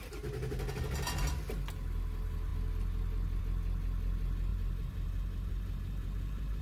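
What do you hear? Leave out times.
2001 Ford F-250's 7.3 Powerstroke turbo-diesel V8 starting: near silence.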